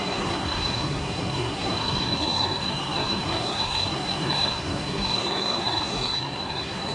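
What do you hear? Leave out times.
Boeing 767 jet engines running at taxi power.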